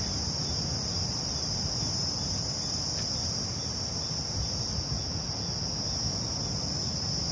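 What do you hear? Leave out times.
Steady high-pitched drone of insects over a low rumble.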